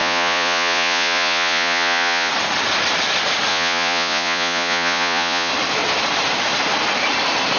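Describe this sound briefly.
Freight train cars rolling past at speed: a steady, loud rush of steel wheels on rail with faint clickety-clack of wheels over rail joints.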